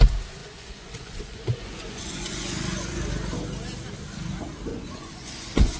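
Low rumble of a car's cabin, broken by a loud thump just after the start, a small knock a little later, and another loud thump near the end.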